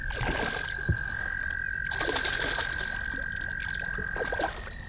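Frogs trilling: two long, steady, high-pitched trills that overlap, one stopping shortly before the other near the end. Over them come short bursts of splashing and knocking as a hooked bowfin is netted beside a boat.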